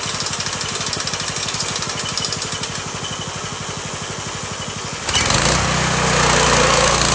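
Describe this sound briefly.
Small engine on a homemade sawmill running steadily at a low speed.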